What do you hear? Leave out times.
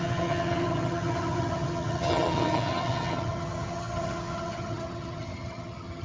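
A diesel freight locomotive's air horn sounds over the heavy rumble of its engines as the train approaches.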